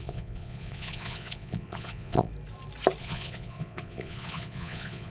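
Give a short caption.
Hands kneading a soft dough of wheat flour and grated potato in a stainless steel bowl: wet squishing and rustling with irregular sharp knocks as the dough is pushed and slapped against the bowl.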